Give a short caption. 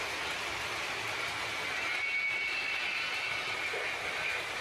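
Lionel O scale model trains running on the layout, a Santa Fe 0-6-0 steam switcher with boxcars and the Hogwarts Express: a steady rolling of wheels and motors on the track, with a few brief louder moments.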